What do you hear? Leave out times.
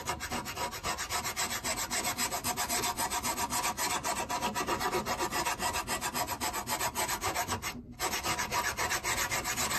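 Hand file rasping on a cast-iron bench plane casting, worked back and forth in rapid, even strokes to take metal off so a thicker replacement iron will fit.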